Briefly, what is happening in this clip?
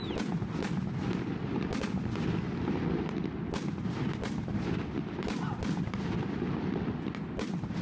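Aerial fireworks display.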